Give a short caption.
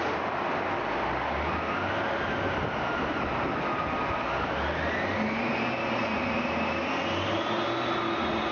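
Holden VF Commodore SS-V Redline's 6-litre V8, fitted with a mild cat-back exhaust, on a chassis dyno power run.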